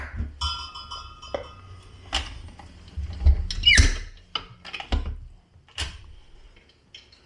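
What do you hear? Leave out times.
Floor-standing wine corker driving corks into glass wine bottles: squeaks as the corks are pressed into the necks, among knocks and clunks of the lever and of bottles being set in place and taken out.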